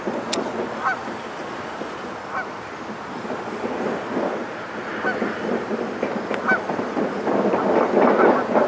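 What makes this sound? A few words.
goose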